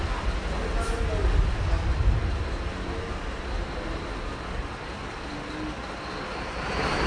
kolpingstraße, Mannheim - Kasimir Malewitsch walk eight red rectangles
gymnastics mother child, emergency
Mannheim, Germany, 31 July 2017, ~15:00